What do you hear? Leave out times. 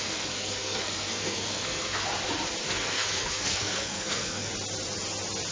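Water running steadily in a small bathroom, an even hiss, with a few brief knocks.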